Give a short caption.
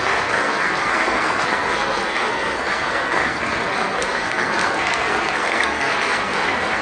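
Audience applauding, a long steady round of clapping that holds unbroken throughout.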